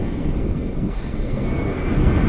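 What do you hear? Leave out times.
Wind buffeting the camera's microphone in paraglider flight: a loud, unsteady rush of low noise that swells and eases throughout.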